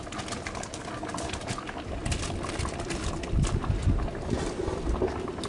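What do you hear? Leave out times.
Large pot of fish head soup boiling and bubbling over a wood fire, with many small scattered crackles and pops.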